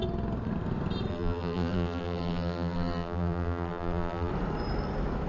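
Yamaha NMAX 155 scooter's single-cylinder engine and the surrounding motorcycle traffic as it pulls away from a stoplight, under a steady low rush of wind on the helmet camera.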